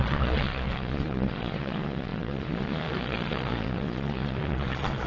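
Wind buffeting the microphone, with a steady rush of rippling water against the shore.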